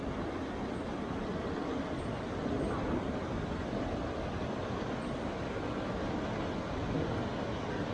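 Steady rumble and rush of a small boat under way on a river, with no pauses or changes.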